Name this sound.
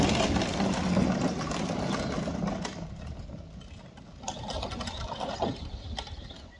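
ride-on toy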